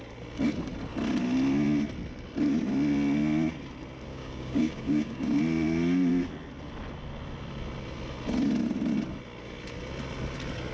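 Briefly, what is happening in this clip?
KTM dirt bike engine revving in repeated bursts as the throttle opens and closes, its pitch rising and falling, with quieter, steadier running in between.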